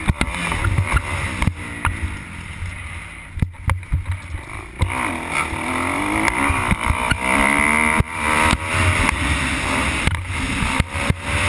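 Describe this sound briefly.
Motocross bike engine revving up and down over and over as it is ridden around a dirt track, heard from a helmet-mounted camera with wind noise and frequent knocks and clicks.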